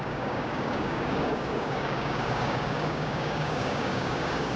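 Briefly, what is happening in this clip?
Class 50 diesel locomotive 50008 Thunderer, its English Electric 16-cylinder engine running steadily as it draws near and passes with its coaches.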